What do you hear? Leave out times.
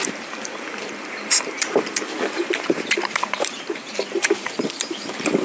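Close-up wet mouth sounds of a person eating mango, biting and sucking the flesh off the skin: many irregular sharp lip smacks and clicks with slurping between them.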